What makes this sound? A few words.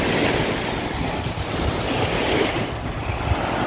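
waves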